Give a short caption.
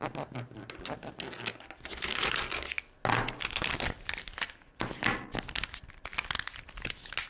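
Plastic felt-tip markers clicking and clattering as hands pick them up off paper and gather them into bundles.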